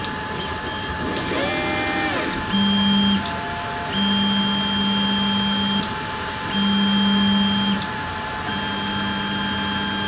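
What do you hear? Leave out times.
Creality Ender 3 on its stock Creality mainboard auto-homing.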